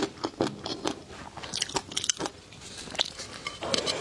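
Close-miked chewing of a mouthful of flying fish roe (tobiko) in sauce: repeated crisp, wet crunching clicks about three a second, with a cluster of brighter crackles midway. Near the end a louder crunch as the next spoonful goes into the mouth.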